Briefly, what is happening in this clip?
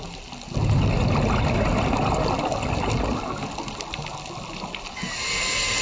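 Scuba diver breathing through a regulator underwater.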